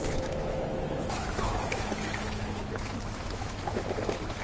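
Water trickling and lapping against a small boat, with a faint steady hum that drops in pitch about two seconds in.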